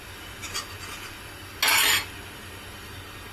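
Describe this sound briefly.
Metal spoon clinking and scraping against the rim of an aluminium pan as ghee is smeared around its edge: a few light, short touches.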